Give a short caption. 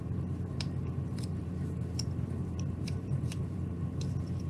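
A carving knife paring small slices off a basswood ball, making quick, irregular slicing and scraping ticks. A steady low hum runs underneath.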